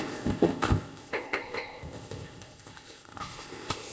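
Cardboard scraping and rustling as a cardboard box is pulled out of a shipping carton, with a few knocks and a brief squeak, loudest at the start and growing quieter.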